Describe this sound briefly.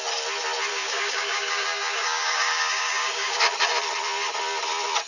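Cordless drill spinning an abrasive stripping disc against a car door, grinding off old paint and body filler with a steady motor whine and gritty scraping.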